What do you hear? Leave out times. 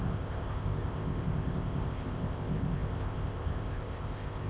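Steady low rumble of a running vehicle engine.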